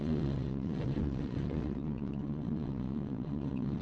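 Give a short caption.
Automated side-loader garbage truck heard from inside the cab: the engine runs steadily while the lifting arm picks up and dumps a wheeled cart, with a few sharp clunks.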